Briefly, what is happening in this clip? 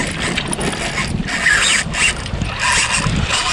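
Fishing reel being cranked with a hooked fish pulling on the line, making a mechanical whirring and clicking.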